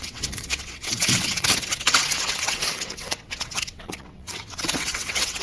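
Clear zip-lock plastic bag crinkling and crackling as it is pulled open by hand and its contents are drawn out. The crackling eases off briefly about two-thirds of the way through.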